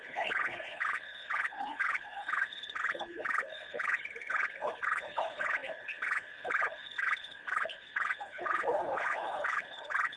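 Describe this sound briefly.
Frogs calling at night.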